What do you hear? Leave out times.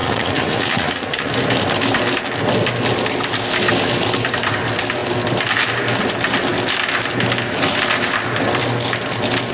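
Industrial feeder running with gum pieces. There is a dense, continuous rattle of small hard pieces tumbling against the stainless steel hopper, over a steady machine hum.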